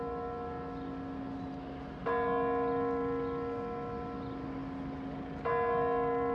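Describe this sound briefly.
A large bell tolling slowly.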